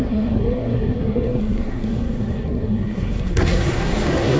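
Car's power window motor whirring as the side glass goes down, its pitch sinking slightly, then a thunk about three and a half seconds in as the glass stops. A steady low hum runs underneath.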